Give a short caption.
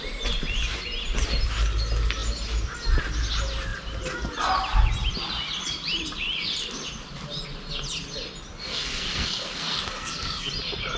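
Small birds chirping and singing in many short, quick calls, with a low rumble underneath at times.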